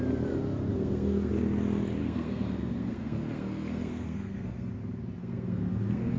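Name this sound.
vehicle engine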